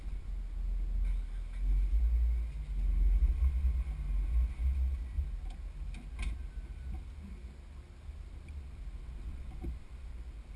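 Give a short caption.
Low, muffled rumble of a Jeep crawling slowly over rock, heard through a camera mounted outside on the hood, mixed with wind buffeting the microphone that swells and fades.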